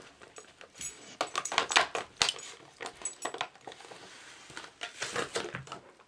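A dog chewing and tearing at the plastic blister packaging of a chew-bone toy, giving quick irregular crackles and clicks of stiff plastic that stop about five and a half seconds in.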